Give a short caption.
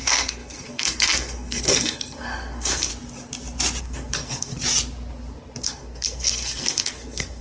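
A large cardboard box being opened by hand: scraping, tearing and crinkling of cardboard and packing tape in irregular bursts.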